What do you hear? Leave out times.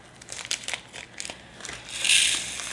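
Small plastic bags of resin diamond painting drills being handled.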